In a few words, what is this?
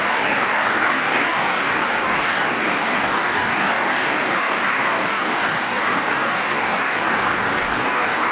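applause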